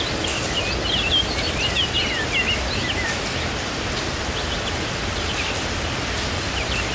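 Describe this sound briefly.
Steady outdoor hiss of light rain.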